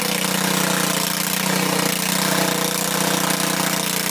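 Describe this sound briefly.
Small single-cylinder-style engine of a riding lawn tractor running steadily as it drives across snow.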